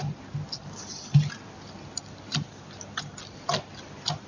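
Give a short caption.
Clear water slime being pressed and folded by a gloved hand: faint, irregular sticky clicks and small wet pops.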